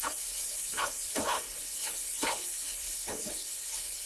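A spoon stirring and scraping grated coconut and sugar around a hot frying pan with ghee, in irregular strokes about once a second, over a steady faint sizzle.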